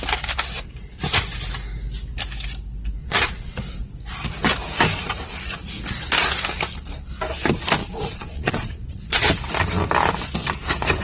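Plastic shopping bags and packaging rustling and crinkling as items are handled, with scattered sharp clicks and knocks.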